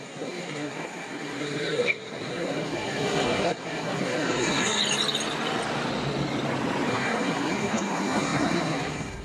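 Town street traffic: cars passing close by, with engine hum and tyre noise on the road, growing louder about a second in and easing off near the end.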